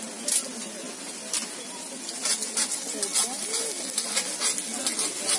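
Takoyaki batter sizzling on a takoyaki griddle, with sharp clicks of a metal pick tapping the pan as the balls are turned.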